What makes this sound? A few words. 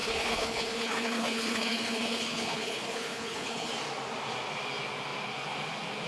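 go-kart engine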